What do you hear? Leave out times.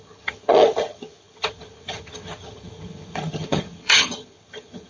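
Kitchen knife cutting through a salted peda fish (fermented mackerel) on a wooden cutting board: irregular scrapes and knocks.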